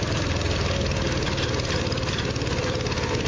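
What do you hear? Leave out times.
15 hp Kawasaki V-twin engine running steadily.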